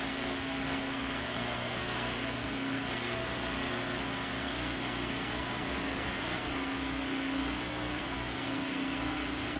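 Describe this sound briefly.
Front-loading washing machine in its wash cycle.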